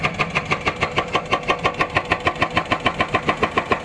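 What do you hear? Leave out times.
Hydraulic breaker on a Cat excavator hammering rock in rapid, evenly spaced blows, with the excavator's engine running underneath.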